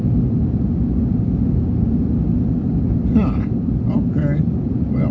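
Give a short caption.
Steady road and engine rumble heard inside a vehicle's cabin while driving at highway speed.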